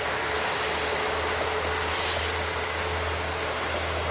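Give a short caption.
Diesel train passing close by on the Sekihoku Line: a pulsing engine drone under the clatter and rumble of wheels on the rails.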